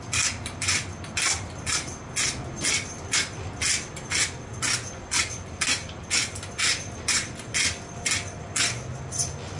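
Pepper grinder being twisted over meat, giving an even run of short crunchy grinding rasps at about two a second.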